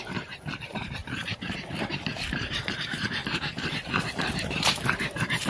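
A small flat-faced dog panting rapidly after running, close to the microphone.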